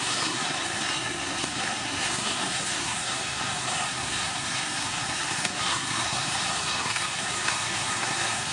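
A vehicle engine running steadily at an even pitch, without revving.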